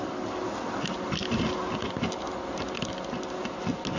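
Several sharp handling clicks and knocks as the camera is moved, the loudest about one and a half seconds in, over a faint steady hum.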